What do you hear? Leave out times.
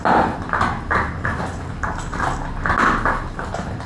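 Kelpie mix dog chewing a raw meaty bone: irregular crunches and cracks.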